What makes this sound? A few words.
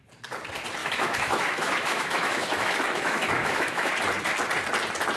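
applause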